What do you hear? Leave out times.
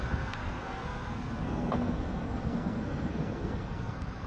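Emergency vehicle siren, first a steady high tone that gets louder.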